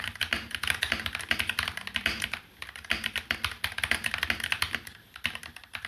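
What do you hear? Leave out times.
Fast typing on a custom 68-key mechanical keyboard with KTT Kang White V3 linear switches on a steel plate in a plastic case, capped with thick PBT Cherry-profile keycaps: dense runs of keystroke clacks with short pauses between the bursts.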